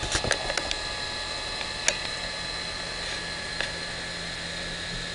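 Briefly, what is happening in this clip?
Blue-diode laser engraver running as it engraves a photo onto a tile: a steady hiss with several unchanging high whines. A scattered few sharp clicks come over it.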